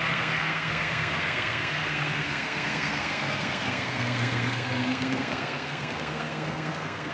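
Model railway trains running on the layout: a steady rolling hiss from the track with a low hum from their motors, the hum shifting in pitch around the middle.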